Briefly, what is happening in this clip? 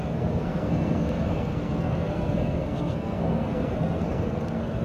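Steady engine drone and tyre noise heard inside a vehicle's cabin cruising at expressway speed, with a low, even hum.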